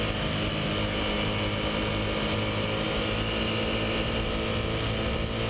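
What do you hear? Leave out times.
Ducati 1198S's L-twin engine running hard under way, its pitch rising and falling with throttle and gear changes, over a constant rush of noise.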